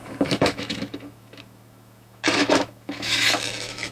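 Plastic housing halves of a Bosch 12 V cordless drill/driver being pried apart by hand. There are a few sharp clicks in the first second, a louder clatter about two and a half seconds in, then a scraping rub as the shell comes open.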